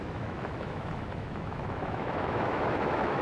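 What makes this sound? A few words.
ocean waves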